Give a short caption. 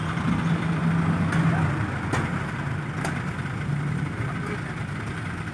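Light dump truck's diesel engine idling with a steady low hum, with a few sharp clicks over it.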